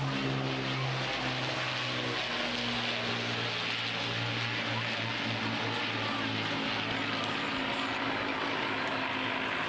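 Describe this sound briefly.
Avro Lancaster bomber's four Rolls-Royce Merlin piston engines and propellers, a loud steady drone as it flies past and banks overhead.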